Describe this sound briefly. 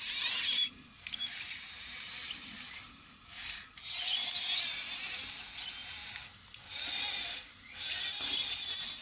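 1:14-scale RC Caterpillar 973 track loader working.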